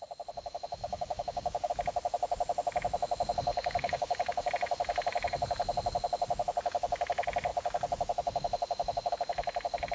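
A frog's long pulsed trill, about ten pulses a second, fading in and cutting off near the end. Shorter higher chirps come in small groups over a thin, steady high whine.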